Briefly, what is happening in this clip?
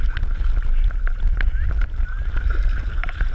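A dog swimming, water sloshing and splashing close around a camera strapped to its back, with a heavy low rumble and irregular splashy clicks.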